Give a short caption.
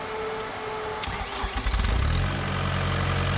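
Cat 242B skid-steer's diesel engine.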